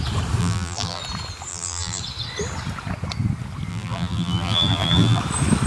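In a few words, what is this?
river waves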